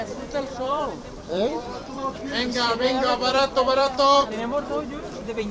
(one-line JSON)
{"title": "Mercat dels Encants Vells", "date": "2011-02-11 12:03:00", "description": "Emblematic open-market of junk, old-kind objects and clothes.", "latitude": "41.40", "longitude": "2.19", "altitude": "15", "timezone": "Europe/Madrid"}